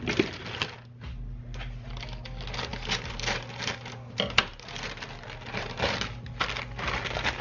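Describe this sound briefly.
A plastic bag and aluminium foil being handled: dense rustling and crinkling with many light clicks, over a steady low hum.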